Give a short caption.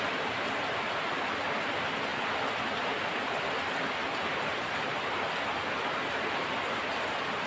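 Heavy rain falling steadily on corrugated tin roofs, with water pouring off the eaves.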